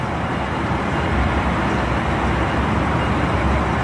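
Steady low rumble of idling emergency vehicles.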